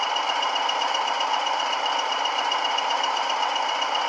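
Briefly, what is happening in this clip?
Sound decoder in a Bachmann Class 20 model locomotive, playing its English Electric diesel engine idling steadily through the speaker in the fuel tanks.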